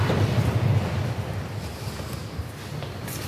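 Low room rumble with faint scattered footsteps and knocks as people walk across a workshop floor.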